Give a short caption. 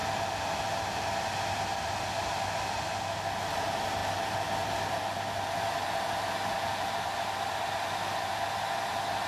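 Handheld hair dryer blowing steadily: an even rush of air with a constant whine and a low hum underneath.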